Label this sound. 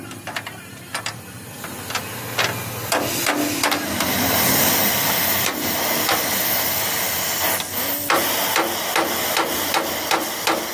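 hammering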